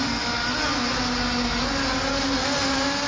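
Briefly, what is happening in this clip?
Nitro glow engine of a GV Mammoth RC monster truck running at varying throttle as it is driven, its pitch wavering up and down.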